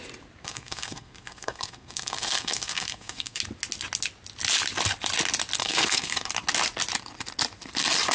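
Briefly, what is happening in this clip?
Foil wrapper of a 2018 Panini Certified football card pack being torn open and crinkled by hand.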